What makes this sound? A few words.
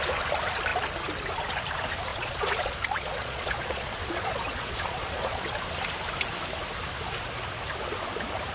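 stream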